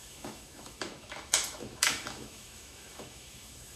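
Resistance-strap handles and their clips clicking and knocking as they are attached to the straps: a handful of sharp clicks, the two loudest about a second and a half and two seconds in.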